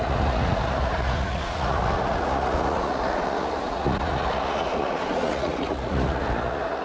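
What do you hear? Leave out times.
Wind rushing over an action camera's microphone, mixed with the scrape of sliding downhill on groomed corduroy snow.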